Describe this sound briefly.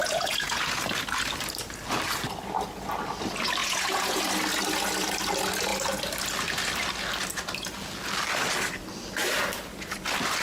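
Water sloshing and dripping as rubber-gloved hands handle halved napa cabbages in a stainless steel pot, with the wet leaves rustling against one another.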